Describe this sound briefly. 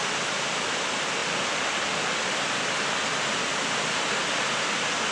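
A tall waterfall running: a steady, even rush of falling water.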